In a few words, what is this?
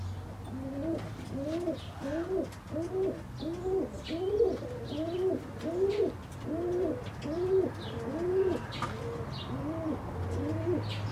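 pigeon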